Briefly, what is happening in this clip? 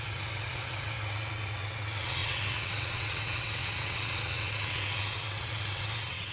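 A 2004 Mini Cooper S (R53) engine running with a loud, steady noise from under the intercooler: a low hum with a hiss on top that shifts in strength. The owner guesses it comes from a line that has come off the fuel pressure regulator.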